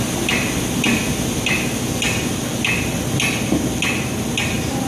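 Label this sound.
ticking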